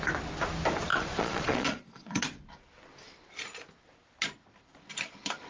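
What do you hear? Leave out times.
Camping cookware being handled: scattered light clinks and knocks of a metal pot, mug and plastic bowls.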